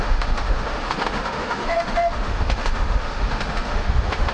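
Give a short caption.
Narrow-gauge electric tram running along its line, heard from the top deck: a steady rumble and running noise of the wheels on the rails, with scattered clicks over the track.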